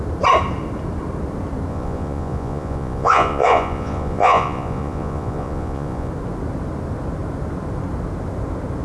Mariánské Radčice, Tschechien - night walk
on my way back to Mariánské Radčice, night ambience with dogs (Sony PCM D50, Primo EM172)
Mariánské Radčice, Czechia